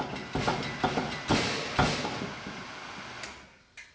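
Pro-Cut on-car brake lathe running on a wrongly mounted hub adapter, with loud metallic rattling and irregular clunks and grinding that die away near the end. The adapter's guide pin is not seated in the nose-cone guide hole, leaving a gap, so the lathe's mounting surface is knocking and being gouged.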